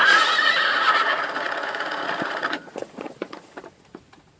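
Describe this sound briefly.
A Mattel See 'n Say 'The Farmer Says' toy playing its recorded horse whinny from its built-in speaker.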